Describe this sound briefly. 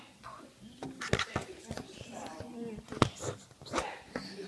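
Handling noise from a clear plastic storage box and the phone filming it: a few sharp clicks and knocks.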